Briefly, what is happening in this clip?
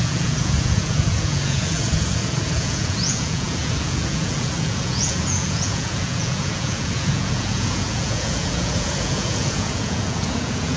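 Steady low outdoor rumble and hiss.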